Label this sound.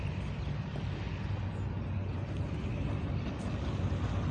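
tractor engine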